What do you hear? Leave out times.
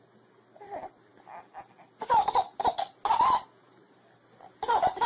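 Baby laughing in repeated bursts of giggles and belly laughs.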